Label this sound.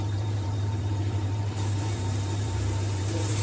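pouring water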